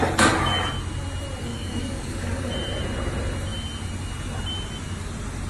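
Automatic wire crimping and seal-inserting machine at work: one sharp burst of noise about half a second in, then a steady low hum. Faint short high beeps repeat about once a second.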